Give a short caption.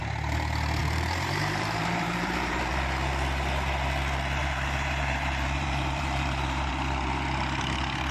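Large farm tractor's diesel engine working under load, pulling a disc harrow.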